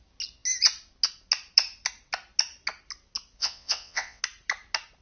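A pet green parakeet giving a quick, even run of short, sharp chirps, about four a second.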